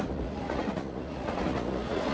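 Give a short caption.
Double-stack container freight train passing close by: a steady rumble of the cars, with wheels clicking over the rails in an even, repeating rhythm.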